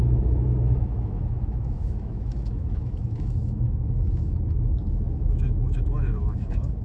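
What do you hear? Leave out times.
Car driving, heard from inside the cabin.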